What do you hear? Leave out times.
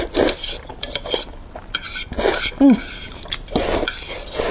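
A person slurping and chewing thick instant noodles in repeated short bursts, with chopsticks clicking and scraping against the bowl.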